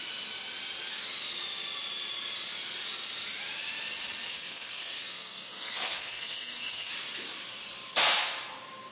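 Small electric RC helicopter's motors and rotor whining, the pitch rising and falling as the throttle changes. The whine dips, comes back, then fades, and about seven and a half seconds in there is a single sharp clack as the helicopter strikes something and drops to the floor.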